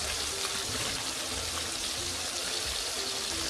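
Prawns and green pepper simmering in the watery liquid in a non-stick pan: a steady sizzling bubble, the water not yet cooked off.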